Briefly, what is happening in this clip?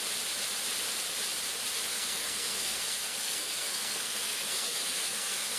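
Small woodland waterfall pouring down a rocky cascade into a pool, a steady, even rush of falling water with a bright hiss.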